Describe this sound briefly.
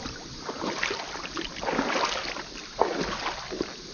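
Irregular sloshing and swishing of water as someone wades through a shallow creek, with a steady high insect trill behind.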